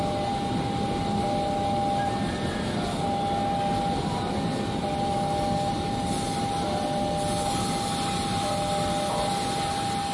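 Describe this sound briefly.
Railway level-crossing warning alarm sounding.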